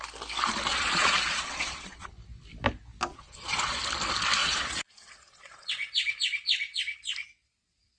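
Frothy watermelon juice sloshing and pouring into an aluminium pot, a steady splashing rush with a couple of knocks. About five and a half seconds in, a bird chirps quickly about seven times.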